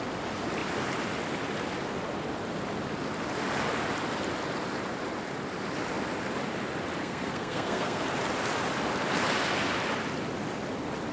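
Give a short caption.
Surf on a rocky sand beach.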